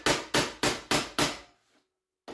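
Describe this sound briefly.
Body hammer striking the edge of a sheet-metal bend laid over a steel I-beam.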